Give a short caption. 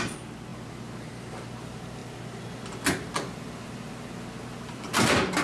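Coins dropping into the coin mechanism of a 1953 Seeburg 100W jukebox with a clink and a short rattling clatter.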